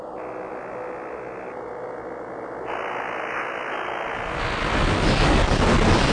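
Loud harsh static-like noise as a soundtrack drone, swelling louder about two-thirds of the way through as a deep rumble joins it.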